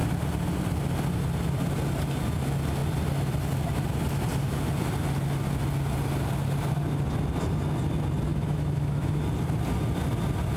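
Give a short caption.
Cabin noise of an ATR 72-500 turboprop airliner descending to land. Its Pratt & Whitney PW127 engines and six-bladed propellers make a steady, loud drone with a strong low propeller hum, heard from inside the cabin.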